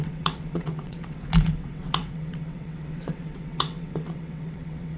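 Scattered clicks of a computer keyboard and mouse, about a dozen at irregular intervals, over a faint steady electrical hum, with a soft thump about one and a half seconds in.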